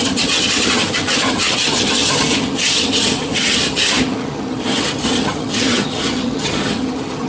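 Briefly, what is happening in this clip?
Paintbrush bristles scrubbing and dabbing thick paint onto a canvas board.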